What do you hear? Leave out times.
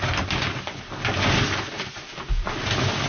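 Pine shavings bedding pouring out of a bag onto a chicken coop floor, a dense rustling hiss with louder rushes, with hens clucking.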